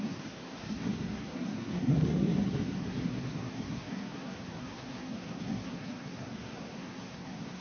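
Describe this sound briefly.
Steady rain with thunder rumbling again and again, several low rolls that swell and fade.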